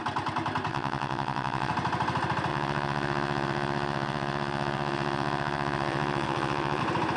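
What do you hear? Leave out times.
Single-cylinder diesel engine of a VST Shakti 130 DI power tiller running steadily under load while its rotary tiller churns deep paddy mud.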